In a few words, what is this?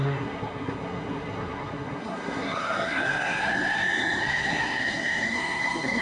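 ship horn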